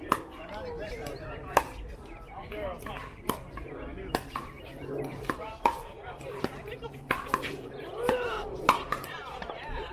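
Pickleball rally: about a dozen sharp pops of paddles hitting the hard plastic ball, coming at irregular intervals of half a second to a second and a half, over background voices.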